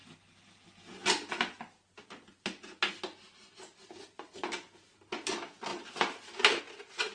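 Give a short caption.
A thin plastic jug being cut open by hand, the plastic crackling and clicking in irregular bursts with short pauses.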